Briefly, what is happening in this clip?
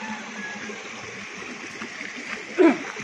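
Steady wash of a small rocky mountain stream flowing.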